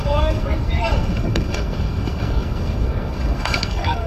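Players' voices calling out across a softball field over a steady low rumble of wind on the microphone, then one sharp crack about three and a half seconds in, the loudest sound.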